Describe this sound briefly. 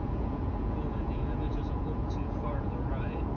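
Steady road and engine rumble inside a Ford Crown Victoria's cabin while it cruises at road speed, with a few faint steady tones over the rumble.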